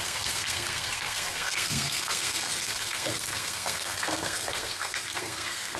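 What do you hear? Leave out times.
Hot oil sizzling in a kadai as pieces of deep-fried chicken pakoda are lifted out with a wire skimmer, with occasional sharp clicks of the skimmer against the pan.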